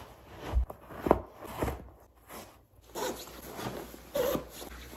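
Scuffs and thumps of fur-lined winter boots being pulled on, then the rustle of a puffy down parka being put on and done up.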